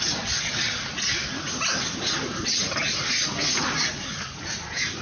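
Long-tailed macaques squealing in a rapid series of short, high-pitched cries, about two or three a second.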